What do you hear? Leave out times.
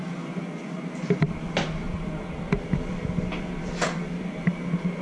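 A steady low hum with a few scattered light clicks and knocks.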